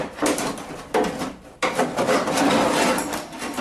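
Citroën DS sheet-metal engine plate being worked loose and handled, scraping and clattering against the car's metal in a run of loud rasps and knocks, loudest a little past halfway.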